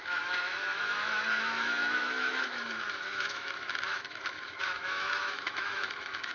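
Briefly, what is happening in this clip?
Peugeot 306 rally car at full stage speed, heard from inside the cabin: the engine revs climb and fall again over and over as the driver works through the gears, over steady tyre and road noise.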